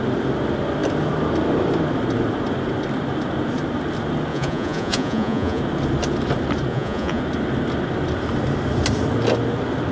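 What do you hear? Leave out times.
Cabin sound of a 2008 Honda Odyssey minivan driving, picked up by the dashcam's microphone: steady engine and road noise, with a few light clicks scattered through it.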